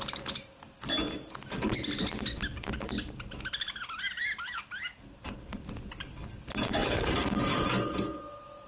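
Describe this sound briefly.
Budgerigars chattering: irregular bursts of clicks and scratchy noises.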